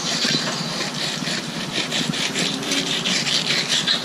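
Fillet knife scraping and sawing along a plastic cutting board as it slices a whiting fillet off its skin, with a couple of sharp clicks of the blade on the board.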